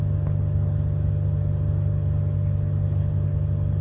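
Steady low hum with an even, high insect drone behind it, unchanging throughout.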